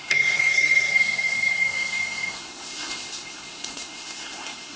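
A single high, pure ping that starts suddenly about a third of a second in and rings out, fading away over about two seconds.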